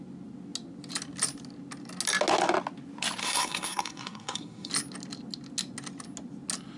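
Light metallic clicks and clinks of brass cartridge cases and press parts being handled on a Dillon 550 progressive reloading press, with a louder rattling clatter about two seconds in and another run of clicks a second later.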